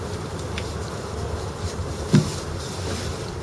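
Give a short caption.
Steady wind rumble on a hang-glider-mounted camera's microphone, with a few short rustles and clicks from the pilot's harness gear and boots scuffing on gravel.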